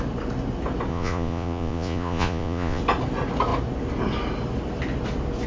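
Eggs being cracked against a bowl: scattered light clicks and taps of eggshell on the rim, a handful over a few seconds.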